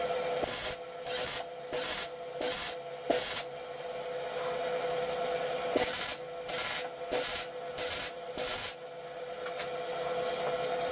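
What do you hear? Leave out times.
Arc welding on a steel-tube frame.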